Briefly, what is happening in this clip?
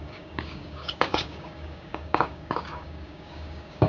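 A teaspoon tapping and scraping inside a small stainless-steel bowl, knocking grated orange zest out into a glass bowl of flour.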